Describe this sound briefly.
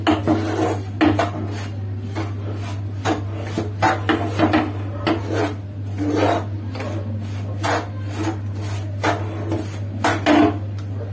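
A spatula scraping and stirring a dry, powdery mix of roasted flour, powdered sugar and ghee in a frying pan, in irregular rasping strokes with knocks against the pan.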